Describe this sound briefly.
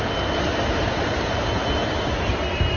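Steady rain with thunder rumbling low.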